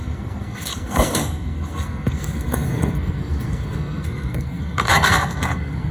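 Handling noise from a phone camera being moved and rubbed by fingers: a single knock about a second in and a short scraping rustle near the end, over a low steady rumble.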